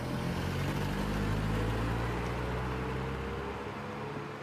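A car driving past on the road, its engine and tyre noise growing louder to a peak about one and a half seconds in, then slowly fading away.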